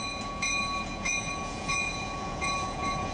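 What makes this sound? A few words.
train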